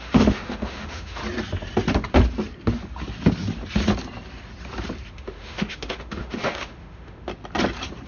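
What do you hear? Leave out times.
Cardboard boxes being shifted and opened by hand, with a box cutter slitting the packing tape: irregular knocks, scrapes and rustles of cardboard.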